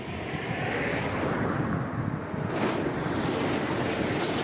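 A pickup truck towing a trailer approaching along the lane: a steady rush of engine and tyre noise, with light rattling near the end.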